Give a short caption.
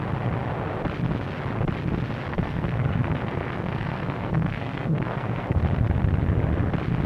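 Naval bombardment: a continuous, dense rumble of shellfire and shell bursts, heavy in the low end, with no clearly separate blasts. It comes through an old film soundtrack with little treble.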